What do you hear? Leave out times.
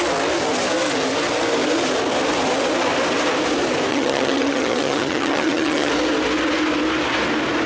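A field of dirt late model race cars with V8 engines running hard at racing speed. Their engine notes blend into one steady, loud drone that wavers slightly up and down in pitch.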